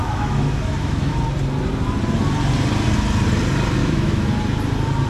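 Motor vehicle traffic running, a steady engine hum under a rush of noise that swells and fades about halfway through.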